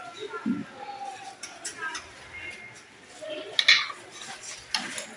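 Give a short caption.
Light clinks and scrapes of a metal spoon against a beaker while baking soda powder is handled and scooped.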